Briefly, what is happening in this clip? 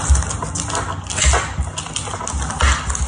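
The back of a tablespoon pressing and tapping a sticky biscuit-crumb base down into a paper-lined baking tin: irregular knocks, clicks and scrapes of spoon against crumbs and tin.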